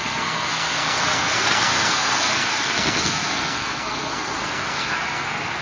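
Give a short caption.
Road traffic passing.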